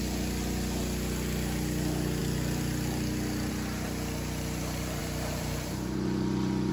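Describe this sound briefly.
Pressure washer running steadily, its motor humming under the hiss of water sprayed from an undercarriage-cleaner attachment against a mower deck and wet pavement.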